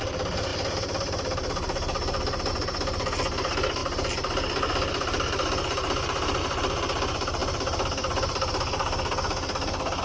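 John Deere tractor's diesel engine idling steadily, with an even, fast knocking beat.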